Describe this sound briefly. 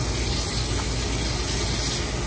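Steady sizzling of hot fat in an enameled cast-iron skillet just out of a 450-degree oven, heard as an even hiss, with a low steady hum underneath.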